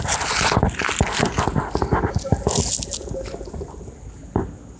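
Handling noise on a phone's microphone: a run of fast, irregular crackles and clicks in the first three seconds as the phone is moved and gripped, then a single louder click about four and a half seconds in.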